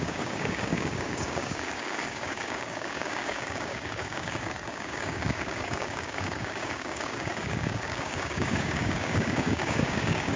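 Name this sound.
rain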